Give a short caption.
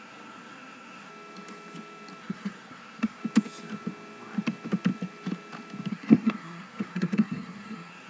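Computer keyboard typing in two bursts of rapid clicks.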